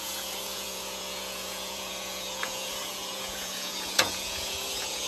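Giraffe Tools 2200 PSI electric pressure washer running steadily, its motor and pump humming under the hiss of soapy spray from a foam cannon on the wand. A short click a little over halfway through.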